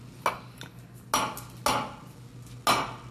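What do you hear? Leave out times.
A raw egg tapped against the rim of a stainless steel mixing bowl to crack it.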